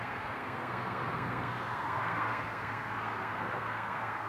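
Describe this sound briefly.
Steam locomotive working a passenger train at a distance.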